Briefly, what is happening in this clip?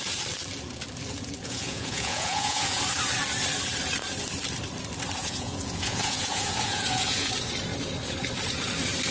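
Whole fish sizzling steadily in hot oil in a stainless steel wok as it browns, with a wooden spatula pressing and scraping it against the pan.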